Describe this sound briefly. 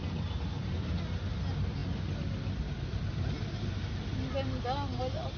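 Car engine and road noise heard from inside the cabin while driving. The engine note slowly rises and falls as the car speeds up and slows.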